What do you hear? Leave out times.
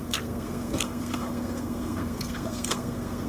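Close-miked eating: biting and chewing food, with scattered small crunches and wet clicks, over a steady low hum.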